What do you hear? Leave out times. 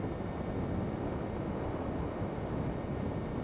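Electric motor of a foam HobbyKing Fox RC glider whining at a steady high pitch, buried in heavy wind noise on the microphone in flight.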